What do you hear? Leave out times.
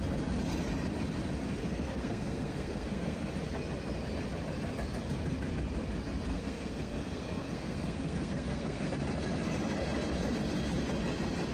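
Freight cars of a CN mixed freight rolling past at speed, a steady rumble of steel wheels on the rails.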